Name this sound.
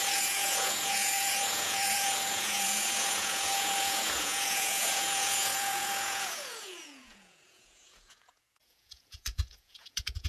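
vacuum cleaner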